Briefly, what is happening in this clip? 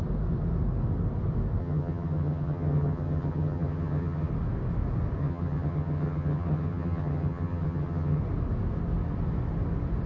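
Steady road and wind rumble of a moving vehicle, loud and even throughout, with no engine note standing out.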